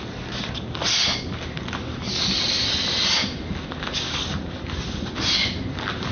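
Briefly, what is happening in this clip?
Taekwondo student running through a form.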